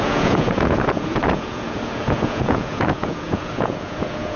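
Road and wind noise inside a moving vehicle's cab, with a quick run of short, sharp knocks or rattles over the first few seconds.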